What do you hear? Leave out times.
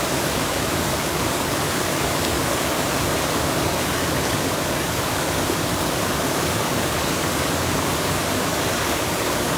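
Water pouring over a small two-tiered waterfall into a river pool, a steady even rush of falling water.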